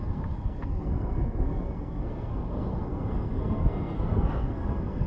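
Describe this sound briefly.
Electric pusher motor and propeller of a Wing Wing Z-84 foam flying wing whining in flight: a set of thin, steady high tones that shift slightly in pitch as the throttle changes.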